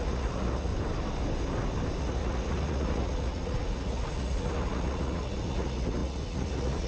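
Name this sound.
wind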